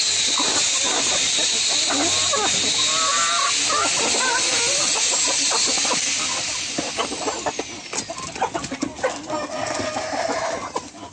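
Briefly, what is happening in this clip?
A flock of domestic chickens clucking as they peck and feed on the ground, with short calls overlapping throughout.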